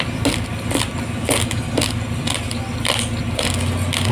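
Raw basmati rice grains being chewed: a run of sharp, dry crunches, about two a second.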